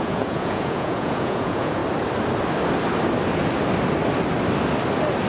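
Steady rushing noise of ocean surf breaking and washing in.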